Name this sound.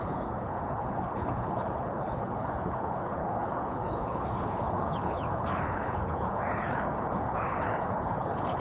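ambience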